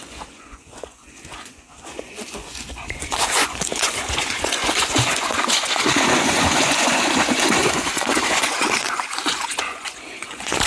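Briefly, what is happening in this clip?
Two large dogs play-fighting in a shallow muddy pond.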